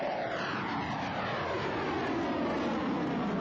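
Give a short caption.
F-15 Eagle's twin Pratt & Whitney F100 turbofans running at high power in a fast, close pass.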